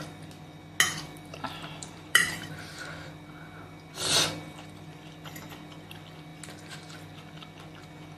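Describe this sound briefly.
Metal fork clinking and scraping against a ceramic plate while picking up noodles.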